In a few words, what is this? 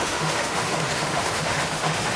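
rain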